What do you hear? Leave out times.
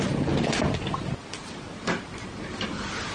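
Pleated paper window blind rustling and crinkling as it is handled and pressed up against a window frame, with scattered sharp clicks and taps.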